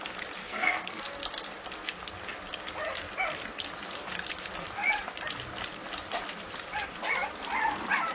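Five French bulldog puppies eating mushy puppy food from a steel feeding bowl while being weaned off their mother's milk: a steady run of small wet lapping and smacking clicks, with short high squeaks and grunts now and then.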